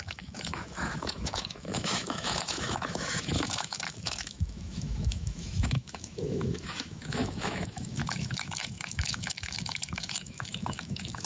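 Chunks of sliced sausage sliding off a camp bowl and dropping into a pot of broth: an irregular run of small plops, splashes and clinks.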